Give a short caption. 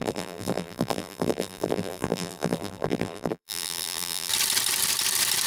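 Horse hooves clip-clopping as a run of irregular sharp knocks.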